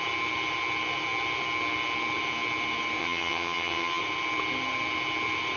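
KitchenAid Artisan stand mixer's motor running steadily at speed 4, mixing a thick batter, with a steady whine.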